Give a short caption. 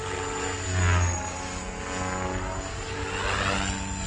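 KDS Innova 550 electric RC helicopter flying 3D aerobatics in idle-up on short 520 mm main rotor blades. The rotor and motor sound swells and fades in pitch and level as it swoops and passes, over a steady high whine.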